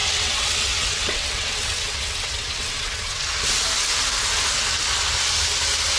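Chopped tomato, onion, pimento and garlic sizzling in hot frying oil in a pot: a steady frying hiss that grows louder about four seconds in, with one light tap about a second in. The oil is hotter than it should be.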